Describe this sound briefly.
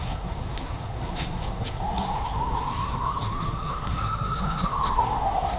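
Barber's hair-cutting scissors snipping hair close to the microphone: many quick, crisp snips in irregular runs.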